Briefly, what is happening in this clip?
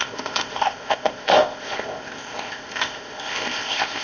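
Small plastic jars, lid and dropper bottle handled on a workbench: a run of light clicks and taps.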